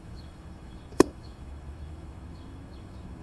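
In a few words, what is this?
air rifle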